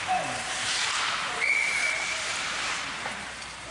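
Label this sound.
ice skates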